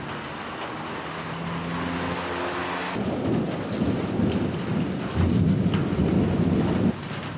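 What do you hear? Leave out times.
Thunder rolling over steady heavy rain in a severe thunderstorm.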